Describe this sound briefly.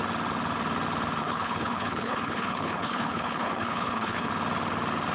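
An engine running steadily, with a fast, even knocking rattle and a steady hum that do not change in level.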